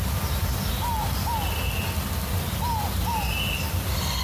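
Inca dove cooing in the background: its two-note coo, a pair of short notes repeated about every two seconds. It sounds over a steady low rumble, with a few faint higher chirps from another bird.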